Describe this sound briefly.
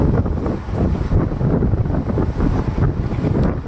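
Wind buffeting the microphone at the open door of a moving Mumbai suburban local train, over the train's steady running noise on the rails.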